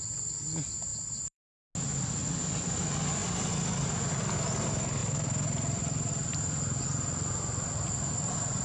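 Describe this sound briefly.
Steady, high-pitched insect drone that runs on without a break, over a low background rumble.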